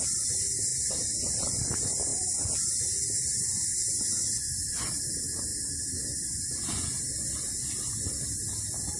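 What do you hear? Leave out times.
A steady high hiss with only faint, indistinct sound beneath it; no distinct event stands out.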